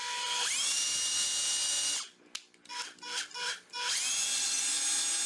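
Panasonic EZ7548 cordless multi impact driver running free with no load in impact screwdriving mode, as the trigger is worked to test it. The motor whine rises to full speed about half a second in and holds, cuts off near the middle, gives a quick string of short trigger blips, then winds up to full speed again.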